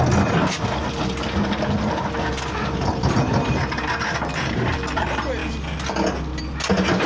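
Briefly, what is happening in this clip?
Excavator engine running steadily as a low hum, with scattered knocks and clinks of rock.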